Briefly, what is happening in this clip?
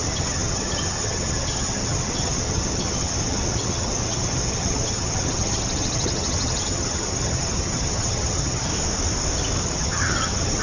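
Crickets chirring in a steady, high-pitched chorus.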